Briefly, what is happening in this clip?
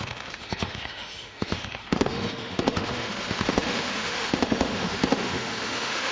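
Brothers Fire One combination Roman candle barrage firing.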